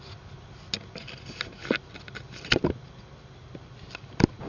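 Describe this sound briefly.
A raccoon pawing and handling the camera right at the microphone: irregular knocks, taps and scrapes against the camera, coming in quick clusters and louder spells.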